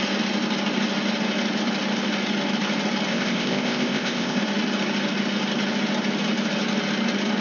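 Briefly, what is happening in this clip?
Metal lathe running steadily with a strong low hum from its motor and gearing, while a brazed carbide tool takes a facing cut across the spinning workpiece.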